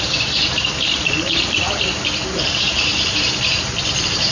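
A chorus of insects chirping in rapid, high-pitched pulses that carry on without a break.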